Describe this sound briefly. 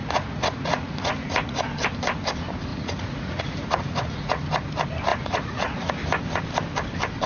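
Kitchen knife slicing a red onion on a bamboo cutting board.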